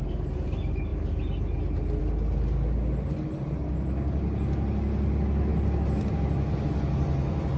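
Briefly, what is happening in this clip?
Inside a city transit bus under way: a steady engine and drivetrain drone with a whine that rises and falls in pitch as the bus speeds up and slows.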